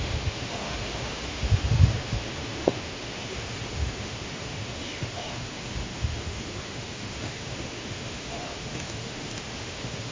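Steady hiss of elephant foot yam pieces cooking in thick masala in a clay pot over a wood fire. A few low thumps come about two seconds in, and a single click near three seconds.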